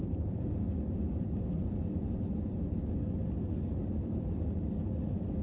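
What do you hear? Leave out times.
Airbus A321 cabin noise in the climb just after takeoff: the jet engines at climb power and the airflow past the fuselage make a loud, steady, low rumble.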